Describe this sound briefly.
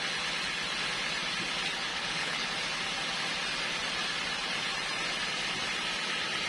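Band sawmill running steadily at a constant pitch and level while idling, not yet cutting.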